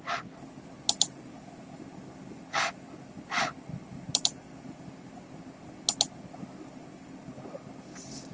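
Computer mouse button clicked three times, each a quick double snap of press and release, with a few short soft hisses in between.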